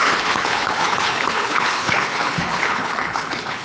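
Audience applauding, with a few single claps standing out, the clapping gradually dying away.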